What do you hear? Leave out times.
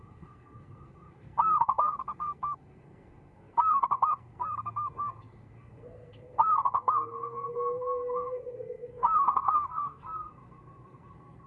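Zebra dove (perkutut) cooing.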